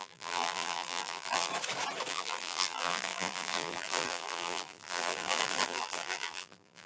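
Inflated 260Q latex twisting balloons rubbing and squeaking against each other and the hands as they are pressed and wrapped, a dense run of rubbing that dies down about six and a half seconds in.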